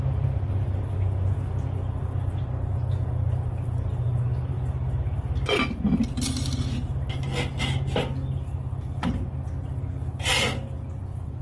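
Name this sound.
grill spatula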